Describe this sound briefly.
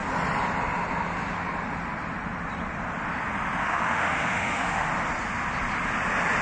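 Road traffic passing on the road alongside: several vehicles in turn, each swelling and fading as it goes by over a steady hum.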